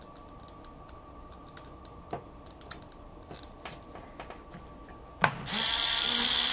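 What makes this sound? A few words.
electric motor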